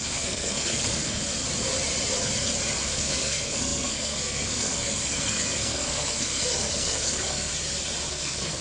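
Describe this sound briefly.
Natural gas jetting and burning from a ruptured gas line: a loud, steady rushing hiss.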